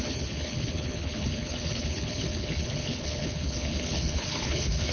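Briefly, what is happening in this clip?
Butter, sliced sucuk and green peppers sizzling in a small aluminium frying pan on a gas burner, with a few sharp clicks of a fork against the pan.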